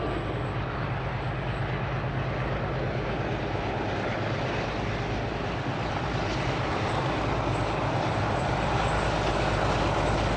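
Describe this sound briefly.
Two ALCO diesel-electric locomotives, a NSW 44 class and a 45 class, running under power with a deep, steady engine drone.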